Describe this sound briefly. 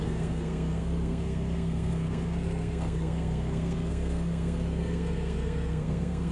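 Polaris RZR side-by-side engine running at a steady cruise, heard from the cab: a steady drone that barely changes in pitch.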